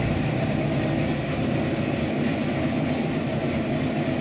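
Steady mechanical drone with a constant low hum from the running wall oven, an oven that has made an abnormal noise since move-in and that the owner says needs a repairman.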